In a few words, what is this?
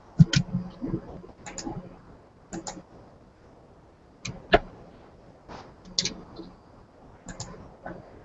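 clicking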